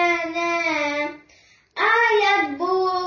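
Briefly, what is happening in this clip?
A young girl singing a Ukrainian Christmas carol (koliadka) unaccompanied, in phrases with short breath pauses.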